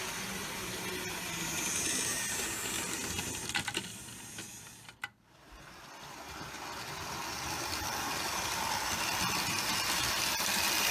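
Model trains running on track: the steady rattle and hum of small electric locomotives and coaches rolling over the rails. The sound fades, drops out briefly about halfway through, then grows louder again as the trains pass close by.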